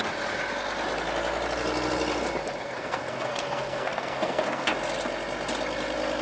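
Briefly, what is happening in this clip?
GAZ-63 truck's straight-six petrol engine running as the truck drives along, with a steady whine above the engine note and a few short knocks and rattles.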